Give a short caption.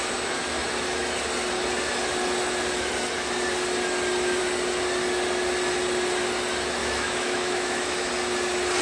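Long-handled drywall pole sander with a shop vacuum attached by hose, running steadily as it sands popcorn texture off a ceiling: a continuous whir with a steady hum.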